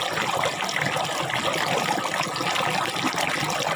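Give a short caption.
Water of a shallow, rocky stream trickling steadily: an even, unbroken rush of water with no pauses.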